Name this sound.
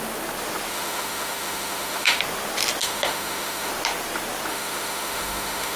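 plastic wrapper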